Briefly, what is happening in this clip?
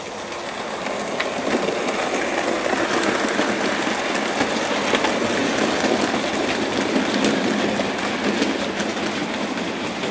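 Model train of loaded coal wagons hauled by a Bachmann LNER O4 model locomotive, rolling past on the layout's track. The wheels make a steady rolling rattle with scattered sharp clicks.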